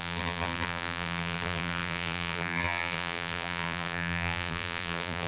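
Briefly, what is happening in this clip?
Crinkling and rustling of plastic house wrap and construction debris being pushed and packed into a loaded truck.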